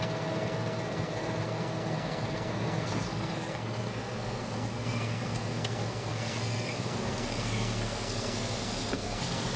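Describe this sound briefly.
Tractor diesel engine running steadily under load, heard from inside the cab while it pulls a chain meadow harrow across grassland, with a few short clicks and knocks.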